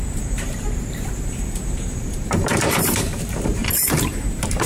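A steady low rumble, and from about two and a half seconds in a run of loud scraping and rustling on the boat as a man reaches over to the rods.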